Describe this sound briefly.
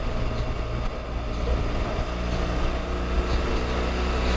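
BMW R1200GS's boxer-twin engine running at steady highway speed, with wind rushing over the microphone.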